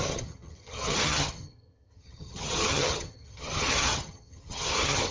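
Hand-operated domestic knitting machine carriage pushed back and forth along the needle bed, knitting row after row: a rising and falling mechanical rasp with each pass, about one pass a second, five passes in all.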